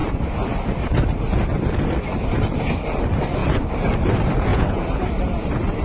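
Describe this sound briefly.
Wind buffeting the microphone at the open window of a moving electric suburban (EMU) train, over the train's steady running noise on the rails. The noise is loud and continuous, with no break.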